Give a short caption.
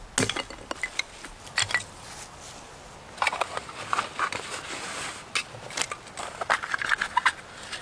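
Repeated sharp wooden knocks in bursts of several quick strikes, with pauses between bursts. A custom SE3 bushcraft knife is being batoned down through a piece of wood with a wooden stick, splitting it into kindling.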